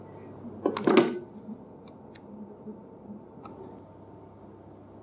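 Pushchair seat knocking and clattering against the metal chassis as its rear hooks are fitted into the seat-interface slots: a cluster of knocks about a second in, then a few light clicks.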